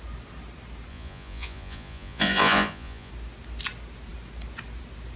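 Scissors snipping a strip of tape in half. The loudest snip comes a little under two and a half seconds in, with a few light clicks of handling around it.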